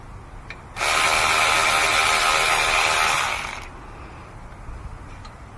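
Cordless electric ratchet running in two bursts while it backs out the 12 mm front brake caliper bolts on a 2016 Ford Fiesta: a run that cuts off right at the start, then after a short pause a second run of about two and a half seconds that winds down and stops. A few faint clicks follow.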